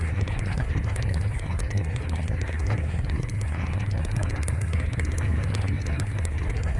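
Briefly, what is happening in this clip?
Steady, loud low rumble of wind buffeting the microphone of a moving vehicle-mounted camera, mixed with road and vehicle hum at a constant cruising speed.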